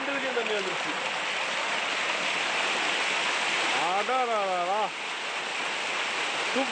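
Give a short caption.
Water from a decorative stone fountain, pouring from spouts and spilling over its tiers into the pools below: a steady splashing rush.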